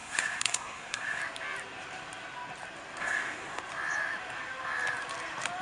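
Crows cawing nearby, about eight short calls at uneven intervals, over light crackling of a banana leaf being pressed into a hollowed pumpkin.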